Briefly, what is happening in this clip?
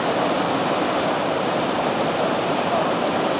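The Vydra, a mountain river, rushing steadily over its rocky rapids.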